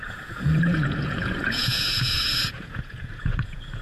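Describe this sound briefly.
A diver's scuba regulator heard underwater.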